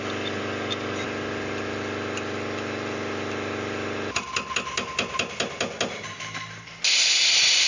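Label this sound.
angle grinder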